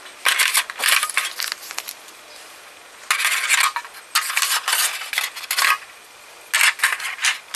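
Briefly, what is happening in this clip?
A cardboard kit box being torn open and unpacked by hand.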